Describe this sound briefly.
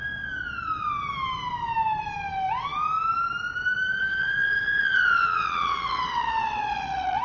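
An emergency vehicle siren wailing in slow falling and rising sweeps.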